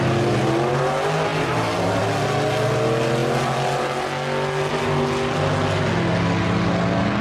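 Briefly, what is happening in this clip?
Two drag cars, a 1956 Chevy station wagon and a Willys coupe, launching and running at full throttle down a drag strip.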